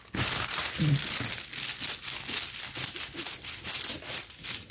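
Thin plastic wrapping of a diamond painting kit crinkling as it is handled and smoothed back into place, in quick irregular crackles that thin out near the end.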